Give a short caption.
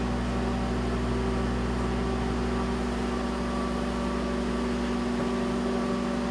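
Sharp Carousel microwave oven: two keypad beeps as it is set.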